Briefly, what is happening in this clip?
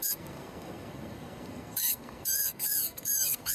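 Predator call making high, rodent-like distress squeaks.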